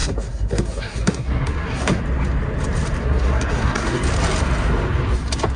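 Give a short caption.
Rustling, crinkling and scraping of black plastic trash bags being fitted over a car's windows.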